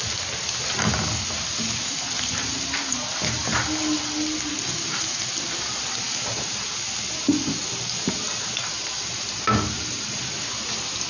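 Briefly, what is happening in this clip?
Minced garlic sizzling in hot cooking oil, with a wooden spatula scraping and knocking against the pan as it is stirred.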